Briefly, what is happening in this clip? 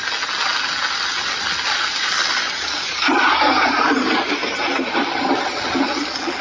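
Rain falling on a car's roof and windshield.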